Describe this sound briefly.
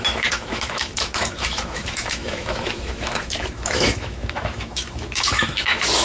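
Eating sounds at a meal of gamjatang: spoons and chopsticks clicking and clinking against bowls in scattered irregular taps, with chewing between them.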